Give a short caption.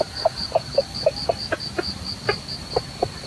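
Red junglefowl clucking.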